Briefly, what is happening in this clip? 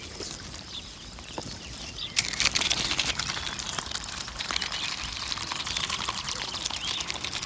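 Juvenile Muscovy ducks pecking and nibbling in grass close by: a run of soft clicks and rustles.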